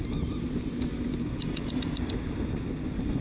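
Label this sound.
road traffic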